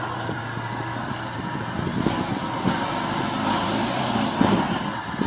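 Lifted UAZ Patriot's engine running under load as the truck on oversized mud tyres crawls through a deep dirt trench. The sound grows louder and rougher from about halfway in, with a few knocks.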